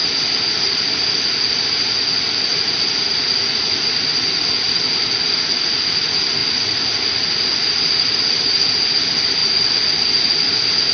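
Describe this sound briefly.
Insects chirring in one steady, unbroken high-pitched drone, over a faint steady hiss.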